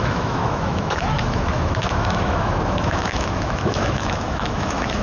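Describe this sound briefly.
Footsteps on a dirt driveway: a few scattered light crunches and clicks over a steady background hiss.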